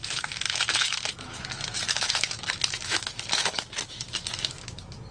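Foil wrapper of a Panini NBA Hoops trading-card pack crinkling and crackling in the hands as it is torn open at the crimped top. The crinkling dies away near the end as the cards come out.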